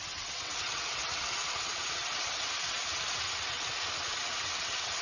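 Chopped vegetables and tomatoes sizzling steadily in a hot kadai over a gas flame.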